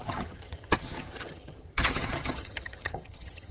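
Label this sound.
baking soda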